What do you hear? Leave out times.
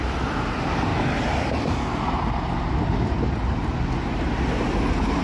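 Steady city road traffic, with cars and other motor vehicles passing on a multi-lane boulevard.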